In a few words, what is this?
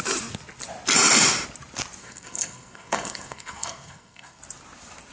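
breathing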